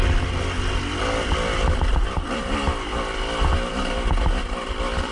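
Dirt bike engine running on and off the throttle, its pitch rising and falling, with scattered knocks and clatter from the bike over rough ground.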